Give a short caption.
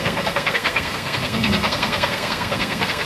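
Steam locomotive working a train out of sight.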